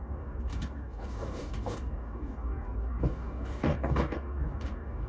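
Wooden MDF boards being handled and set down: soft rustling, then a knock a little over three seconds in and a louder clunk followed by a short clatter about a second later, over a steady low hum.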